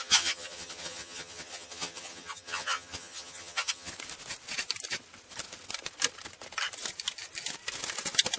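Flat mop applicator spreading wet floor wax over wooden flooring, giving a dense, irregular clicking and ticking as the pad slides over the boards.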